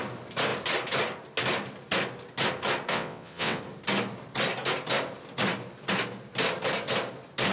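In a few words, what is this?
banging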